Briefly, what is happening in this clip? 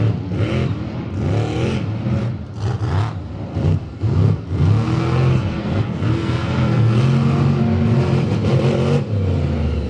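Scarlet Bandit monster truck's engine revving hard over and over, the pitch climbing and falling with each throttle stab, with sudden drops as the throttle is cut.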